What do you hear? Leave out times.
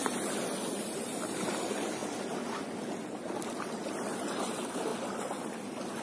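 Steady wash of seawater lapping against the shore, an even rushing with no clear rhythm.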